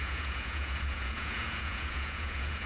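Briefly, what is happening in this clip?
A car driving at highway speed: steady road noise and wind buffeting the microphone, a deep rumble with a hiss above it.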